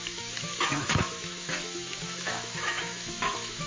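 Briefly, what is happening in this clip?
Steady sizzling and hissing of food against hot stones in a pachamanca earth oven, with sharp knocks of stones being set down on the pile.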